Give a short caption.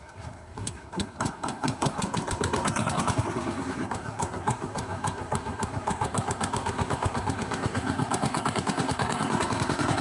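Single-cylinder diesel engine of a VST 130 DI power tiller chugging.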